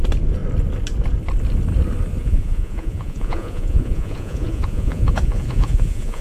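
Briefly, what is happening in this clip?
Wind rushing over a helmet-mounted action camera's microphone while a mountain bike rattles down a rough dirt and leaf-covered trail, with tyre noise and frequent knocks and clicks from bumps. A short steady hum comes and goes several times.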